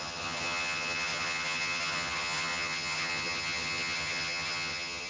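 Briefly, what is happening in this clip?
Helicopter noise heard from inside the cabin.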